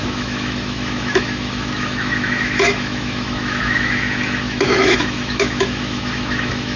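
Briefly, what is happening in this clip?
Scattered light clicks and taps of hands and tools setting Bucephalandra plants into dry aquarium soil.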